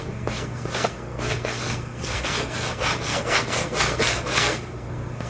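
White chalk scratching across black poster board in quick short strokes as lines are drawn, about four or five half a second in its busiest stretch, stopping about four and a half seconds in.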